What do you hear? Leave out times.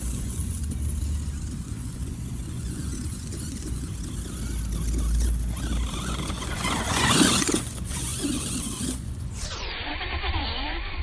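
Electric RC sand buggy running on a 3S LiPo, driven hard through loose sand: its motor and spinning tyres throw up sand in a steady rushing spray.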